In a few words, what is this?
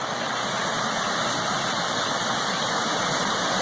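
stream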